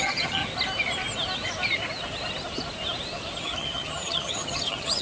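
Dense chorus of many birds calling at once, a steady chatter of short overlapping chirps and whistles.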